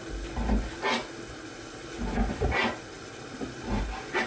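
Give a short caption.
Light kitchen handling.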